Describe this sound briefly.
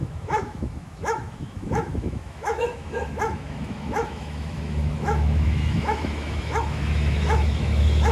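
Dogs barking and yipping over and over.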